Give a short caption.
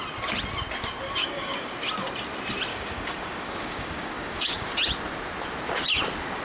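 Small birds chirping.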